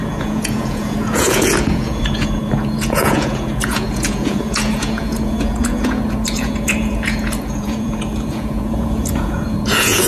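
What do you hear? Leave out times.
A person eating noodle soup up close.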